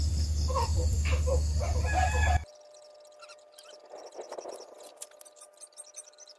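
Chickens clucking over a steady high insect drone and a low rumble. The sound cuts off abruptly about two and a half seconds in, leaving a faint steady tone and scattered light clicks.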